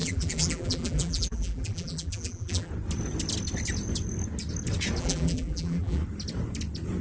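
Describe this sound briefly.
Hummingbirds at nectar feeders, many short high chirps and chips, with three louder brief high sweeping sounds spread through. A low steady rumble sits underneath.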